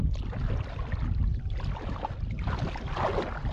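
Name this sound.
water splashing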